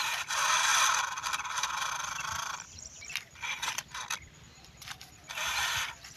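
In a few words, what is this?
toy motor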